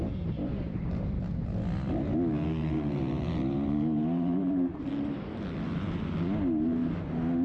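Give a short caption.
Honda CRF230 dirt bike's four-stroke single-cylinder engine revving hard as it is ridden around a motocross track, its pitch climbing and falling over and over through the gears. A few times the throttle is briefly shut off.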